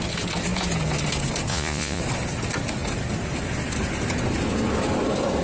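Scissor jack being wound up by its crank handle: scattered light metallic clicks and ticks from the drive screw and the universal-joint handle as the jack rises.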